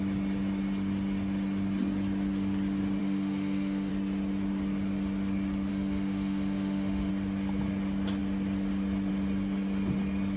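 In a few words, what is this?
rooster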